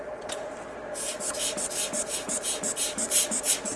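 A small brush scrubbing flux residue off a phone logic board, a quick run of even strokes at about five a second that starts about a second in.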